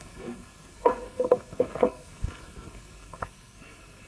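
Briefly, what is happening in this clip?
Light knocks and clicks of a drinking glass and other things handled at a table.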